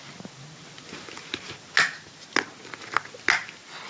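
Sharp clicks of plastic Skylanders figures being picked up and knocked against one another: two loud clicks about a second and a half apart, with a few fainter ones between.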